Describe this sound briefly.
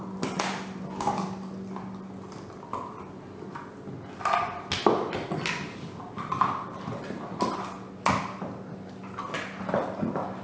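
German Shepherd gnawing a hard dried chew.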